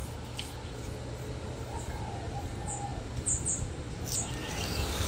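A cloth rubbing faintly over the steel of an axe head, with a few short, high chirps about halfway through.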